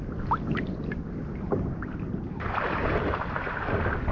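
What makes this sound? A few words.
water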